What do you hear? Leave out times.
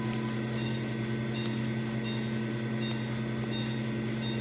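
Steady electrical hum of operating-room equipment.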